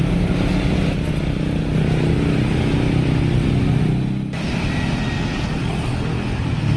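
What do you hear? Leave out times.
Dense motorcycle and car traffic moving slowly over a level crossing: many small engines running together in a steady hum.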